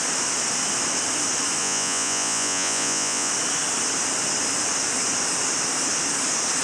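Steady, high-pitched drone of a forest insect chorus, unbroken and even in level throughout.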